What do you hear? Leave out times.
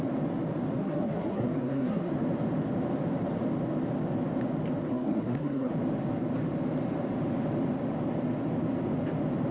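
Steady cabin noise of a Boeing 767 airliner in cruise flight: an even, low rumble of airflow and jet engines heard from inside the cabin.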